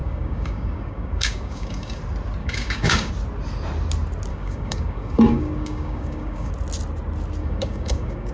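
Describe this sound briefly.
Utility knife blade cutting and scraping the plastic jacket of a thin coaxial cable.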